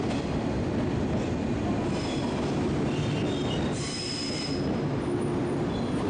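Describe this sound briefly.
JR 115-series electric multiple unit pulling into a station, running with a steady rumble. High-pitched squeals come and go, with several short hisses.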